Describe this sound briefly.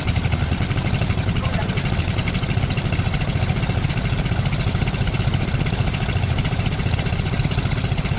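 An engine idling steadily.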